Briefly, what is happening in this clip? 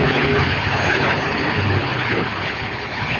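Diesel engine of a Tata tipper truck running steadily at low speed as the truck crawls over a rutted, muddy road.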